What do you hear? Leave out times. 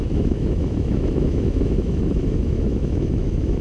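Light aircraft engine running in flight under heavy wind rush on an outside-mounted camera.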